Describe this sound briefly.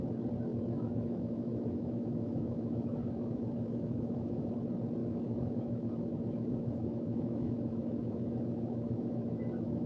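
Steady, faint low hum with one constant tone and no distinct events: background room or appliance hum.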